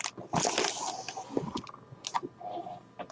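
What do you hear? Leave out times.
A stack of trading cards and pack wrappers being handled and set down: a few short crinkling rustles.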